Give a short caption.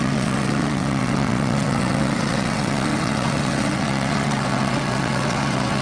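Older Garden Way Troy-Bilt hydrostatic riding mower, its 14 horsepower Vanguard V-twin engine running steadily under load as the deck cuts tall grass.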